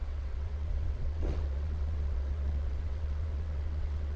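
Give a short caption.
Log truck's diesel engine idling steadily with a deep rumble.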